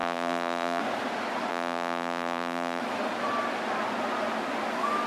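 Steady murmur of a baseball stadium crowd, with a few faint whistle-like tones over it and a longer held tone starting near the end.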